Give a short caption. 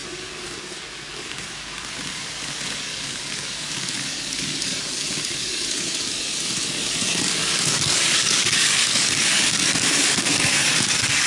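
N-gauge model train (TOMIX 733 series) running around the track: a steady rushing of small wheels on the rails, peppered with small clicks as they cross rail joints.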